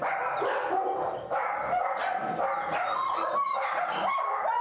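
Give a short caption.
Newborn puppies squealing and whimpering.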